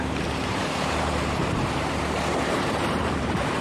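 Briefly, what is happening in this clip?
Surf washing over a rocky shoreline in an even, continuous rush, with wind on the microphone.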